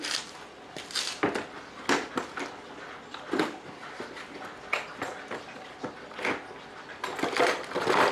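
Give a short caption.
Scattered metallic clinks and knocks as a car jack and hand tools are handled on a concrete floor.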